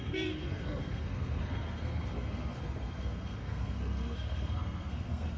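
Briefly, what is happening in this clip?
Steady low rumble of street traffic.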